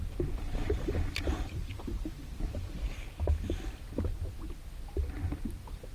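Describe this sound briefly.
Small waves lapping and slapping irregularly against the hull of an anchored Yamaha WaveRunner jet ski, over a steady low rumble.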